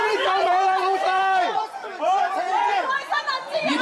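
Speech: several voices talking loudly over one another in a crowded hall, raised as in an argument.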